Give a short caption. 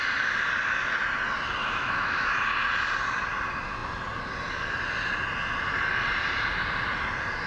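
Airbus A300-600R airliner taxiing, its turbofan engines whining at low taxi power.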